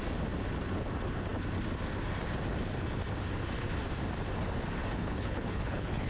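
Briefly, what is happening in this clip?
Onboard sound of a BMW F850GS Adventure's parallel-twin engine running at road speed under a steady rush of wind and tyre noise.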